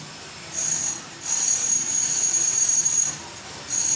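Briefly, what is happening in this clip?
Plasterer's trowel scraping across a gypsum plaster wall with a high, squeal-like scrape on each pass.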